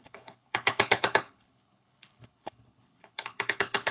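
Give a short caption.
Hammer tapping a chisel in about six short runs of quick, sharp blows, driving the blade under a hide-glued frame board to break the glue bond, which has been softened with denatured alcohol.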